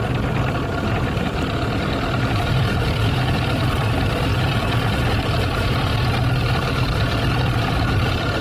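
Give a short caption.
Boat's outboard motor idling steadily with a low hum.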